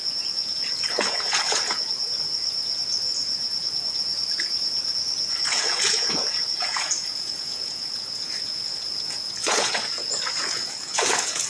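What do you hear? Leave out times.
Water splashing and dripping in short bouts as a cast net is worked and hauled in by hand in shallow lake water, with a steady high-pitched drone throughout.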